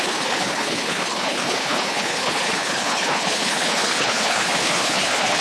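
Water rushing steadily over the rock ledges of a small river cascade.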